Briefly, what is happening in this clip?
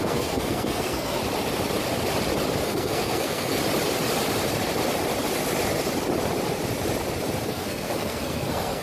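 Big ocean waves breaking and surging over a rock shelf: a continuous rushing wash that swells with each incoming wave.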